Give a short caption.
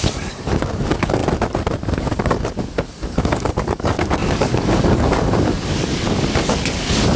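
Wind buffeting the microphone: a loud, uneven rumble with many short crackles.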